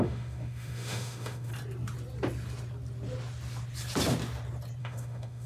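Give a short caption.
Side panel of a HYTE Y60 PC case being fitted and pressed into place: scattered clicks and knocks as it is seated on the frame, a handful of them sharp, over a steady low hum.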